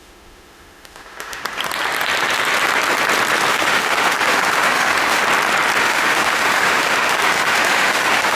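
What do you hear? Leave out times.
Audience applauding.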